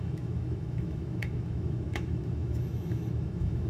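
A few short, sharp clicks of action figure parts being handled and pushed together, the clearest about one and a half seconds in and again just after two seconds, over a steady low hum.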